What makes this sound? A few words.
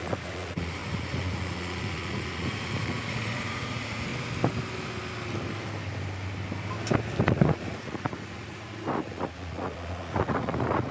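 tractor engine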